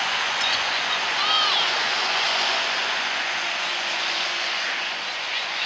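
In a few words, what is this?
whistle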